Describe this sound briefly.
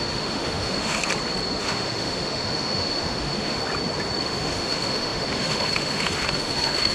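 Stream water rushing steadily.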